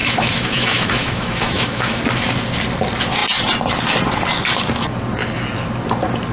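A paper drink carton being handled and pulled open, with a sharp crinkling rustle about three seconds in, among small clicks and taps of eating utensils.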